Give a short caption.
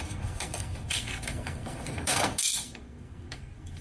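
Irregular plastic clicks and knocks as the housing and internal parts of an HP LaserJet M26a laser printer are handled and taken apart.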